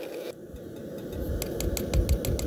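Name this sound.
pouring water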